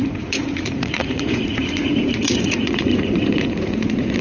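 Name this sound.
fire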